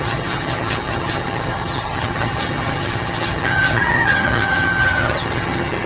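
A rooster crowing once, one long call a little under two seconds long starting nearly four seconds in. A few short high bird chirps come before it, over a steady low hum.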